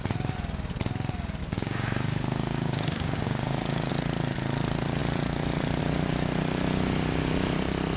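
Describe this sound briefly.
A go bike's small single-cylinder engine running on the road, with wind noise on the microphone.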